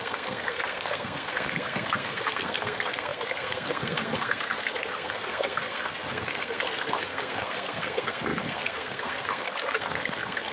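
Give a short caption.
Water streaming and splashing over a small waterfall: a steady, dense babbling rush.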